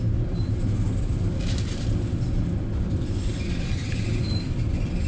Soundscapes > Urban
metro ride through a small tunnel
A portion of a metro ride out of Newcastle. Recorded on a Zoom H2n.
city, newcastle, chatter, publictransport, metro, announcement, urbanlandscape, train, zoom